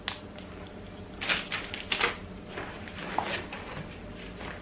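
Plastic packaging of a craft kit rustling and crinkling as it is handled, in short bursts, the loudest about a second and a half and two seconds in.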